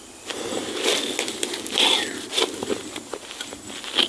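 Leaves and twigs rustling and snapping as someone pushes through dense forest undergrowth: soft brushing with irregular sharp cracks, the loudest about two seconds in and a few more near the end.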